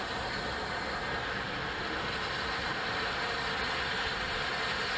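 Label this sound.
steam locomotive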